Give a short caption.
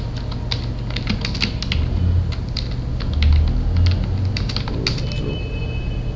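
Computer keyboard typing: runs of quick keystrokes broken by short pauses, over a steady low hum.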